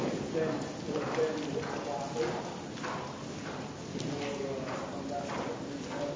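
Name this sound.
horse hoofbeats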